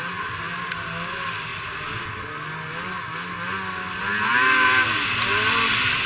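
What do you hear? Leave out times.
Snowmobile engine heard from on board while riding, its revs rising and falling with the throttle.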